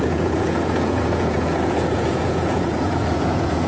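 Kubota DC-93 rice combine harvester running steadily under load while cutting and threshing rice, a continuous engine drone heard from on board the machine.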